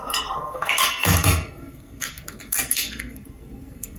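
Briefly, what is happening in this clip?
Eggs being cracked against the rim of a bowl.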